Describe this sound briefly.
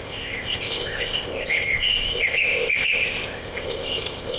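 Dawn chorus.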